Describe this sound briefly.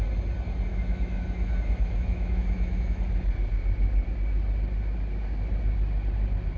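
Diesel train engine running with a steady low rumble.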